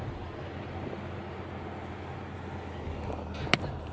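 Ferrari GTC4Lusso T's twin-turbo V8 and tyres heard from inside the cabin as a steady low drone while driving at low speed, with one sharp click near the end.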